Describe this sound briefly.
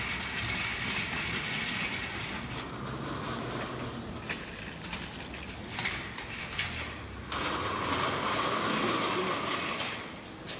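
Wire shopping trolley rattling steadily as it is pushed over paving.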